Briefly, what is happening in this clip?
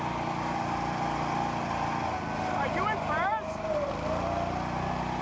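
A Coot ATV's engine runs as it drives along a trail. Its pitch drops and climbs again several times as the throttle is eased and opened.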